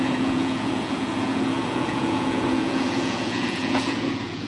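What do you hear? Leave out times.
Metal planer running as it planes the cast-iron bed of a lathe, a steady machine hum.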